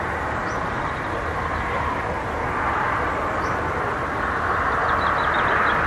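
A distant convoy of SNCF diesel locomotives, led by BB 67200-class engines, is heard approaching faintly, its noise growing slowly louder. Birds chirp over it, with a quick run of chirps about two thirds of the way in.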